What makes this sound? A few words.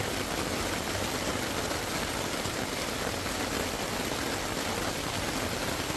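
rain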